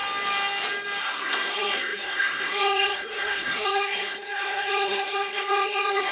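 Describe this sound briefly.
Log-rounding machine planing a spinning log: the cutter head runs with a steady high whine over a hiss of wood chips.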